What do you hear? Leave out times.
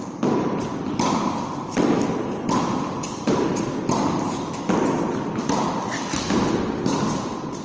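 Two tennis balls kept going against a concrete wall in a fast solo rally.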